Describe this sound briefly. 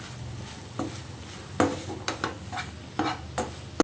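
A spatula stirring and scraping mashed-potato masala around a nonstick pan.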